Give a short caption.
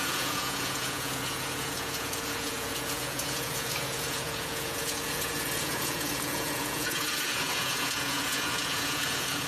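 FC-G20 coconut grinding machine running with a steady motor hum.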